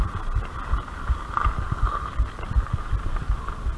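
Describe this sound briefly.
Mountain bike rolling over a rough dirt track: a steady rolling noise with irregular low thumps and knocks from the bumps.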